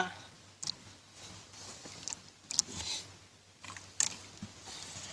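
A brief vocal sound right at the start, then faint scattered clicks and rustles over low background noise as hands work a fishing line on a small boat.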